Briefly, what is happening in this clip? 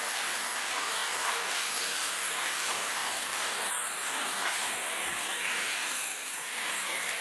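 Steam locomotive hauling passenger coaches past at close range: a steady hiss of steam that starts abruptly, mixed with the running noise of the train rolling by.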